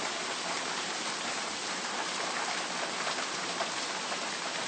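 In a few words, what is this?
rain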